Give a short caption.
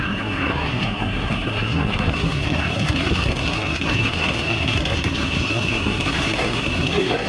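A party boat's engine running steadily while the anchor line is hauled in at the bow winch.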